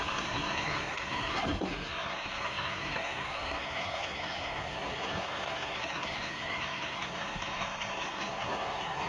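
iRobot Roomba S7 robot vacuum driving over carpet: a faint, steady motor whir with a thin whine, and one sharp knock about one and a half seconds in.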